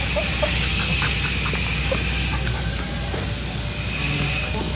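Outdoor ambience dominated by a high, steady hiss that cuts out about two and a half seconds in and returns briefly near the end, with a few faint light clicks in the first half, such as footsteps and a dog's claws on pavement.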